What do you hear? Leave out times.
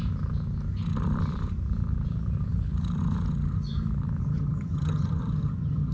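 Nursing mother cat purring steadily.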